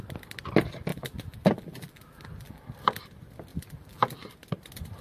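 A kitchen knife slicing peeled raw potatoes on a wooden cutting board: sharp knocks as the blade goes through and hits the board, irregularly spaced, about one a second.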